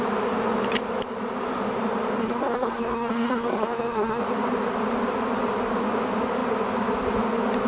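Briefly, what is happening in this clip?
A huge honeybee swarm in flight, a dense steady hum of thousands of bees as the swarm moves into bait hives.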